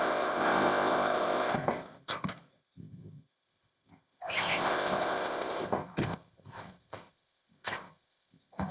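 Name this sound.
sewing machine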